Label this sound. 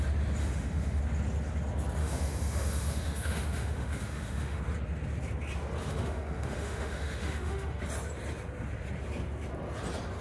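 freight train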